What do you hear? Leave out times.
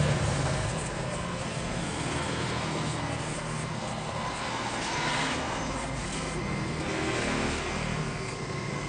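Gas welding torch flame hissing steadily against the steel of a motorcycle muffler being welded, over a low, steady motor rumble.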